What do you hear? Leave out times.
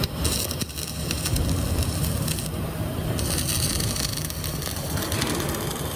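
CO2 MIG welding arc crackling and hissing steadily as a vertical-up (3G) bead is run.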